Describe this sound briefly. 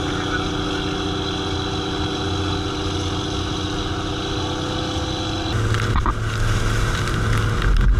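Dive boat's engine running steadily.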